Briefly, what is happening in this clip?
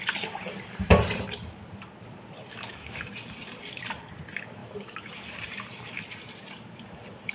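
Rice being washed by hand in a stainless steel bowl in a sink: water sloshing and grains swishing as the hand stirs.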